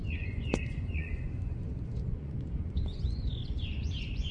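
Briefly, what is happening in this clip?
Small birds chirping.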